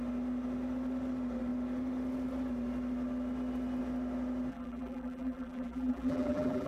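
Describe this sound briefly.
Bobcat E55 mini excavator's diesel engine running under load while its hydraulic rotary brush cutter spins.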